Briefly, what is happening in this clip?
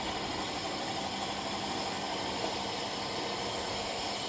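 Pet and fish feed extruder running, its electric motors and screw making a steady mechanical noise.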